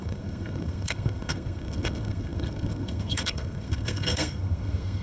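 Sharp metal clicks and clinks of small steel parts being worked by hand: spring washers coming off the end of a shaft and the shaft being pulled out of a mower's clutch fork on its steel deck plate. A handful of separate clicks, the loudest about a second in and another near four and a half seconds, over a low steady hum.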